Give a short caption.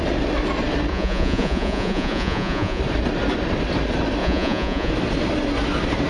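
Freight train cars rolling past at steady speed, a mix of tank cars and covered hoppers: a continuous, even rumble of steel wheels on the rails that does not let up.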